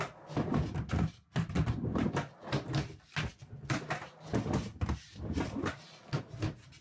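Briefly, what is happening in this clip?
A board clattering and knocking irregularly on a concrete floor as a person balances and shifts their weight on it.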